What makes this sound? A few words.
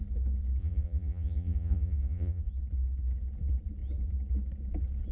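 footsteps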